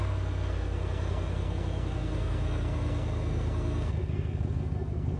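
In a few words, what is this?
truck engine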